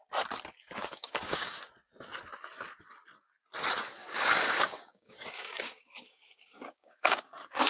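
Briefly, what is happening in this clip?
Dry, papery banana leaf sheaths crunching and rustling in irregular bursts as they are cut and torn away from the base of the stem.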